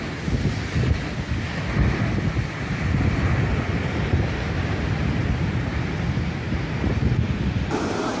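Heavy surf breaking against and over a concrete seawall, a steady wash of crashing water with strong wind buffeting the microphone as a low rumble. Near the end the sound changes abruptly to a clearer rush of water.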